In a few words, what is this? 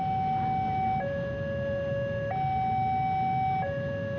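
crossing alarm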